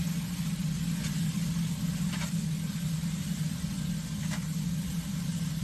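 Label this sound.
wok stir-fry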